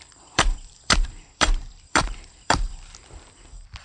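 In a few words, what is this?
chopping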